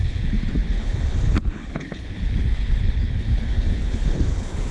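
River rapids rushing around an inflatable raft, with wind buffeting the microphone of a raft-mounted action camera.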